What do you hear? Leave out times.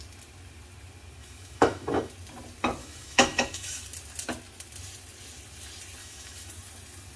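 A fork stirring thick fritter batter in an enamel bowl, with light clicks against the bowl.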